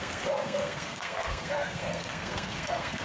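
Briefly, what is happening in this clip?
Light rain on paving and plastic buckets, with scattered drips ticking and short, faint calls repeating in the distance, like a dog barking.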